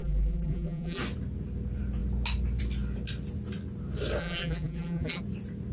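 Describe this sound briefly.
Spoons and chopsticks clicking against bowls during a meal, with scattered chewing sounds, over a steady low hum.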